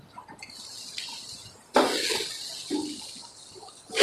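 Pork chops sizzling on the hot grate of a small gas grill. A sudden loud burst of sizzling comes about two seconds in and then dies down.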